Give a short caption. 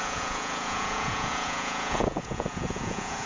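A small engine running steadily at an even speed.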